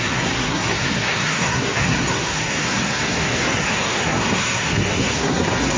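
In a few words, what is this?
jet engine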